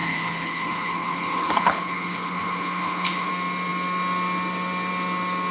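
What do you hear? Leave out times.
Electric juicer motor running with a pitched whine.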